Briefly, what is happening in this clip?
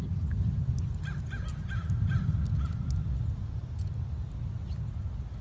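Low, uneven rumble of wind on the microphone, with a few faint short high calls.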